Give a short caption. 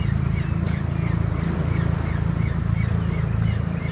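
A bird chirping in a rapid, steady series of short rising-and-falling notes, over a steady low rumble.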